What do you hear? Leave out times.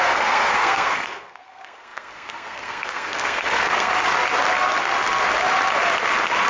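Sustained applause from a large audience.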